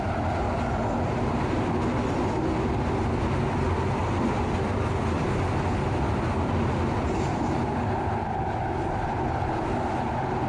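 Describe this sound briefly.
Victoria line Underground train running through its tunnel, heard from inside the carriage as a steady, loud rumble of wheels on rails.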